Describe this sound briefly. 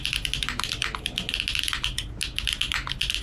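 Steady typing on a Qwertykeys Neo80 mechanical keyboard set up in its gasket dumbbell mount, with lubed Gateron Azure Dragon switches, an aluminium plate and GMK keycaps: a dense run of keystroke clacks broken by a few short pauses.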